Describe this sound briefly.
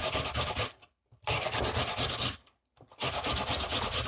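Onion being grated on a stainless steel box grater: rapid rasping strokes in four runs, with short pauses between them.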